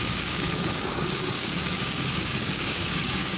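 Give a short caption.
Hurricane ultralight aircraft's engine and propeller running steadily in cruise flight, under a heavy rush of wind over the microphone.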